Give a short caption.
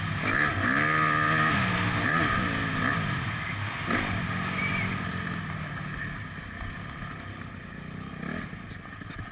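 Motocross bike engine revving up and falling back over and over as the throttle is opened and closed on a dirt track, with louder surges of acceleration several times.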